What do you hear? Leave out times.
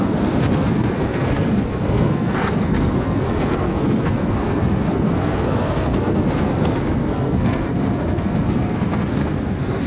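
Steady wind noise buffeting a helmet-mounted camera's microphone on a moving motorcycle, with the bike's engine and road noise underneath.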